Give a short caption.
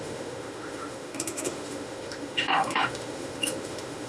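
A cooking utensil stirring spaghetti and sauce in a pot, knocking and scraping against the pot.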